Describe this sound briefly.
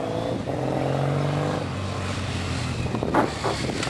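Motorcycle engines passing one after another, their notes rising and falling in pitch as the bikes accelerate past and move away.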